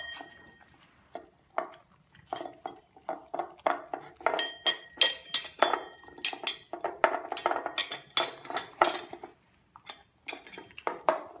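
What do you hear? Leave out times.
A dog and a cat eating from pet bowls: the bowls knock and clink over and over, several knocks ringing on with a high metallic tone, among the animals' chewing and licking.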